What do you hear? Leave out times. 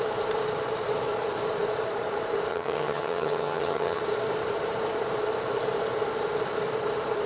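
Pressure washer running a rotary surface cleaner over stamped concrete: a steady, unbroken hum with a high hiss of spraying water as it strips organic growth from the deck.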